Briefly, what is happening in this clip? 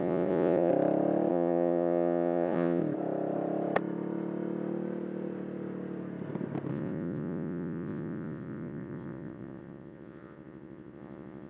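Kawasaki Ninja 650R's parallel-twin engine pulling away from a stop.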